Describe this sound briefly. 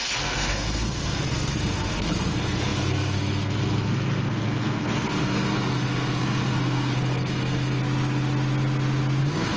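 Classic pickup's engine being started.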